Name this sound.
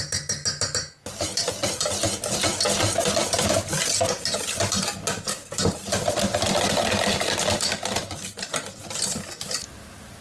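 whisk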